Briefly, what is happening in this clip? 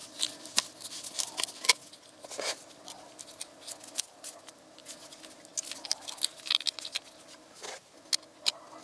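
Gloved hands handling a plastic motor-oil bottle.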